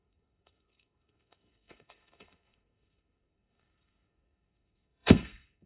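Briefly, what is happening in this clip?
Traditional recurve bow shot.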